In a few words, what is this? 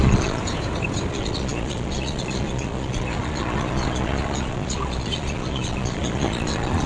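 ambient noise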